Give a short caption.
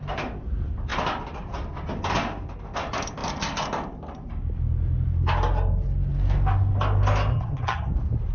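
Repeated metal clanks, clicks and rattles from tie-down gear being handled on a car-carrier trailer's perforated steel deck.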